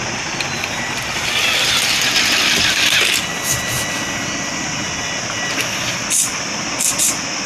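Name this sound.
gear motor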